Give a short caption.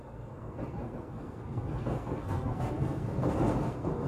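Osaka Metro 23 series subway train running underground, heard from inside the car.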